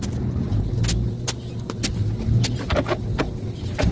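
Irregular clicks and taps of a knife and hands against a plastic cutting board while raw chicken is trimmed, a few per second, over a low rumble that swells in the middle.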